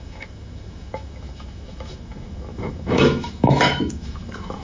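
Metal tin watch box being opened: faint scrapes and small clicks, then two metallic clinks with a short ring about two and a half and three and a half seconds in as the lid comes off and is handled.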